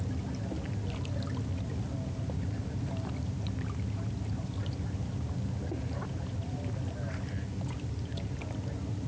Audible signal Hurtigruten ship - Kirkenes, Norway - Audible signal Hurtigruten ship
Audible signal Hurtigruten ship.
Звуковой сигнал круизного лайнера компании Hurtigruten. Заходя в порт, судно подаёт звуковой сигнал, который громогласным эхом разноситься над фьордом. Это длинная запись (более 17 мин), начинается со звукового сигнала судна, затем идёт лёгкий плеск волн. Примерно на 5-й минуте до берега доходят большие волны от судна «Хуртигрутен». В течении 10 минут на берег накатывают волны, и к концу записи снова воцаряется штиль.